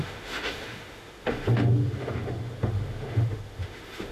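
Wooden cabinet door being test-fitted and swung on its hinges: a few light clicks, then a loud knock with a low rumble after it, and another knock near the end.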